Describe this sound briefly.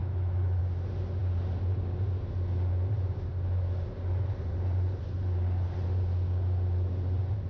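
Pilot boat under way: its engines running with a steady low drone, over a haze of water and wind noise against the hull.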